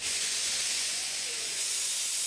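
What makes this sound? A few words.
steam locomotive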